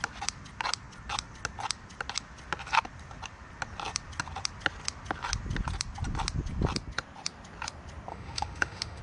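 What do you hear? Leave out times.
Lobworms being chopped up for bait.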